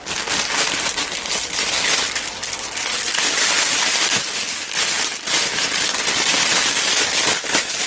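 Clear plastic packaging crinkling and crackling as it is handled and pulled apart to free an item, with dense crackles throughout. It is loudest about halfway through and again near the end.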